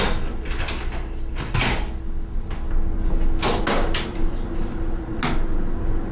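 Sharp, irregular knocks and bangs at an apartment door, about five hits, two in quick succession about three and a half seconds in, over a faint steady hum.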